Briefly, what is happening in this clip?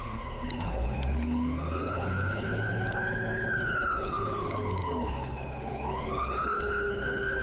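An emergency vehicle's wail siren.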